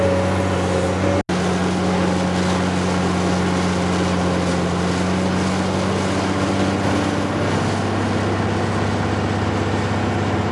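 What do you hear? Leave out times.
Diesel engine of a Caterpillar 385C LME large hydraulic excavator running steadily under load as the machine digs and swings.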